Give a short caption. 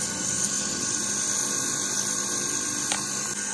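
Belt-driven wood lathe running steadily, its spinning spindle and belt giving a high whine over a low hum.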